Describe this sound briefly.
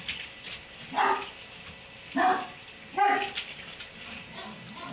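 A dog barking off and on.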